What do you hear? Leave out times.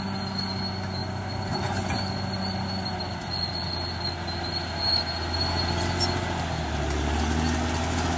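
Diesel engine of a Caterpillar D6R crawler bulldozer running steadily under work.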